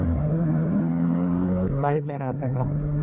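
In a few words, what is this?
motorcycle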